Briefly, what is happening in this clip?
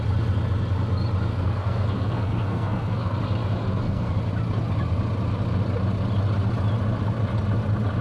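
Heavy diesel engine of earthmoving machinery running steadily, a constant low drone with no clear revving or stops.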